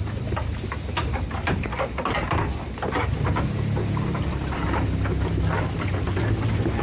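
Sheep eating rice straw and paddy-field grass from a trough, with irregular crunching and rustling bites as they chew. A steady high-pitched whine runs underneath.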